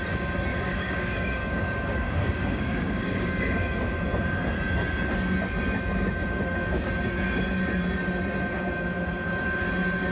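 Freight train cars (tank cars and covered hoppers) rolling past close by: a steady rumble and clatter of steel wheels on the rails, with a steady high-pitched whine over it and a few sharp clacks.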